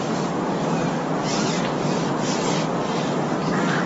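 Steady outdoor background noise, with two short rustling scrapes about a second and a half and two and a half seconds in, and a short bird call near the end.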